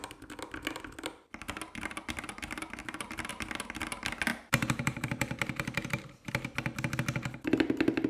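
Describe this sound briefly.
Typing sound test on the Akko 3068B Plus and Yunzii YZ68 65% mechanical keyboards: a fast, steady clatter of keystrokes.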